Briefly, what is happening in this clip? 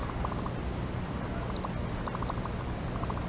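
Water trickling and dripping in small, irregular plinks over a steady background hiss.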